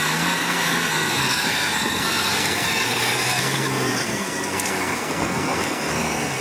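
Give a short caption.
Nissan Patrol off-road truck's engine running and revving in short rises and falls as it climbs a steep slope on a winch line.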